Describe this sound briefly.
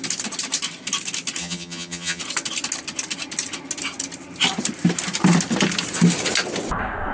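A small dog's claws scrabbling and scratching fast at a sliding glass door and its frame: a dense run of clicks and taps that grows louder.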